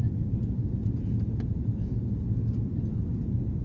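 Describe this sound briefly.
Steady low rumble inside the cabin of an Airbus A340-600 on approach, from its Rolls-Royce Trent 500 engines and the air rushing past the fuselage, heard from a seat over the wing.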